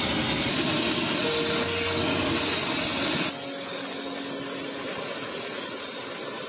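LPG-and-oxygen torch flame hissing steadily as it heats silver in a crucible to melting. About three and a half seconds in, the sound changes abruptly, losing its low rumble and leaving a thinner hiss.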